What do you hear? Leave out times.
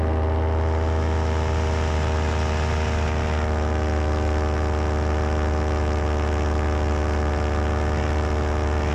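Paramotor engine and propeller running steadily under a hiss of rushing air.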